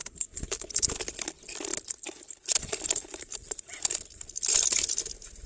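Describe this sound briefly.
Hawfinch rummaging and pecking in black sunflower seeds inside a plastic feeder: seeds rattling and clicking against each other and the plastic, in irregular bursts with short pauses.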